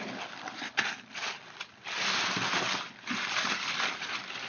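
Tissue paper rustling and crinkling as a wrapped item is pulled open by hand, with a dense burst of crumpling about two to three seconds in.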